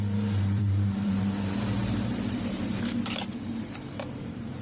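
A motor vehicle engine running at a steady idle, its low hum fading somewhat after about three seconds, with a few sharp clicks near the end.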